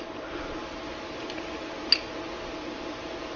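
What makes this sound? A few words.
pistol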